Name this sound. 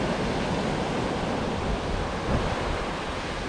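ocean surf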